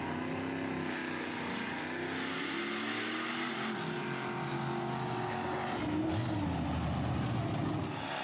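Mud-bogging truck engine revving hard, its pitch rising and falling several times.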